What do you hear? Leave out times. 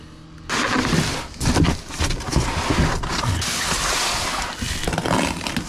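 Cardboard shipping box and plastic packaging being handled and pulled open.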